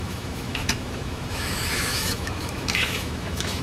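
Craft knife blade scoring through paper along a ruler on a cutting mat: one faint scratchy cutting stroke about one and a half seconds in, lasting under a second, with a few light clicks of the paper and ruler being handled.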